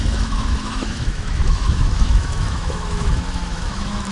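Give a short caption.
Fishing reel being cranked to wind in the line with a fish on, its whirring repeating in a steady rhythm, over a low rumble of wind on the microphone.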